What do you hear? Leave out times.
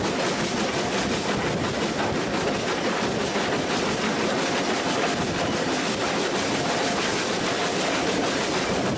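Railway carriage wheels running over the track at speed: a steady rumble with the clickety-clack of rail joints, heard from aboard the moving train.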